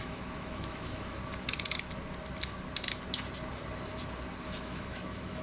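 Hand tool working the brake pad retaining pin loose on a Brembo front brake caliper: two short bursts of rapid metallic clicks about a second apart, with a single click between them.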